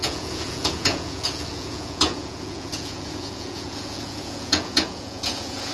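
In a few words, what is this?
spatula and wok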